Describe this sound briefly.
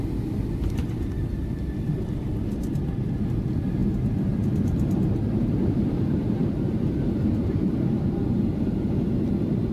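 Cabin noise inside a Boeing 757-300 landing.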